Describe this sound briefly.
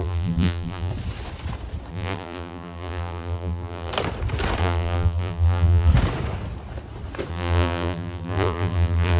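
Dry leaves and dead plant stems rustling and crackling as they are gathered by hand and pushed into a paper yard-waste bag.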